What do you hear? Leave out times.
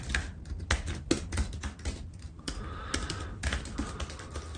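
Typing on a computer keyboard: irregular keystroke clicks, some in quick runs, with short pauses between.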